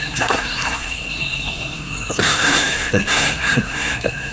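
Jungle ambience: short bird chirps over a steady high-pitched drone. From about halfway there are a few brief splashes of water moving.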